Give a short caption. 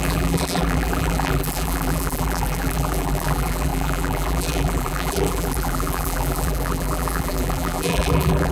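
Egg rolls frying in hot oil: a faint, steady sizzle, broken by about six short clicks of metal tongs against the pan and the wire rack as the rolls are lifted out.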